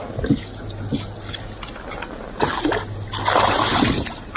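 Water splashing and sloshing at the side of a fishing kayak while a hooked bass is fought, loudest from about two and a half to four seconds in, with a few light knocks on the hull.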